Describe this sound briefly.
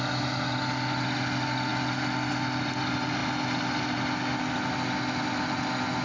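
Combine harvester's diesel engine running steadily.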